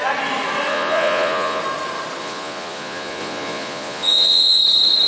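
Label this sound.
whistle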